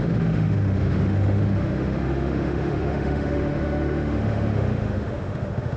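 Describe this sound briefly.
Husqvarna Svartpilen 401's single-cylinder engine running on the move, its pitch rising and falling several times as the throttle is rolled on and off.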